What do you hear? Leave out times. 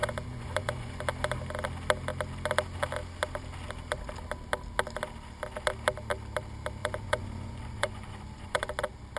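BMW R1200GS flat-twin engine running at low revs while riding.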